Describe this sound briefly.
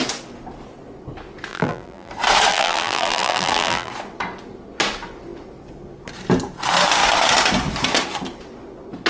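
Venetian blinds being pulled up by their cords.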